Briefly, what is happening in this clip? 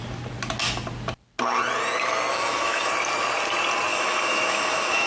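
A few sharp clicks.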